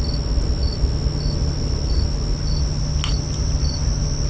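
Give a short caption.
Crickets singing.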